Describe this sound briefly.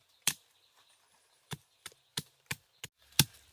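A machete chopping into soil and wood, and a wooden stick pounding a sharpened bamboo stake into the ground.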